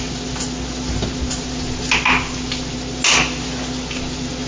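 Spice shaker bottles handled while seasoning: a few scattered clicks and taps of plastic lids and bottles, the loudest a sharp click a little over three seconds in, over a faint steady hum.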